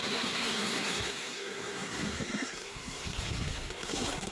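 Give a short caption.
Kyosho Blizzard SR radio-controlled snowcat running on its tracks through snow.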